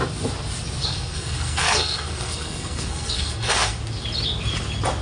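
Shovel scraping into a pile of sand, three scoops about two seconds apart, with small birds chirping.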